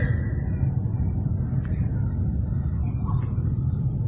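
Steady high-pitched chorus of insects in wet greenery, with a low rumble underneath.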